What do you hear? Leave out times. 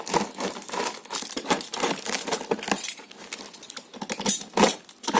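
Plastic stretch wrap and packing tape on a cardboard box crinkling and tearing as it is cut and pulled open with a utility knife, in irregular crackles.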